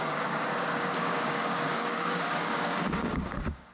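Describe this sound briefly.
Aerus Lux Legacy canister vacuum cleaner running steadily with its power nozzle.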